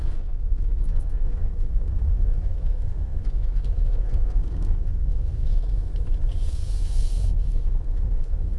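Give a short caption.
Steady low rumble of a vehicle driving along a road: engine, tyre and wind noise.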